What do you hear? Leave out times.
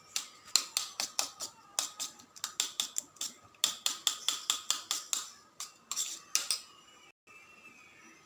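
Steel spoon beating raw eggs with chopped onion and green chilli in a stainless steel bowl.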